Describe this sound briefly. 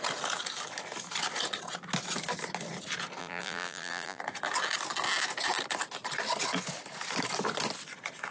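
Cardboard toy packaging being opened and pulled apart by hand: irregular scrapes, rustles and clicks of cardboard flaps and inserts, with light knocks as a hard plastic toy pram is freed from its cardboard tray.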